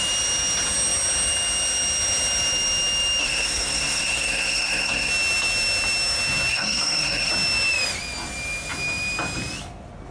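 Steady high-pitched electrical whine from the underfloor equipment of a stationary Tobu 70090 series electric train. It drops slightly in pitch about seven and a half seconds in and cuts off about nine and a half seconds in, with a few faint clicks over it.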